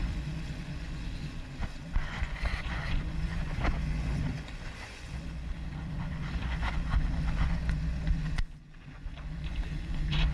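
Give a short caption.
Sportfishing boat's engines running under way, with water rushing in the wake and wind on the microphone.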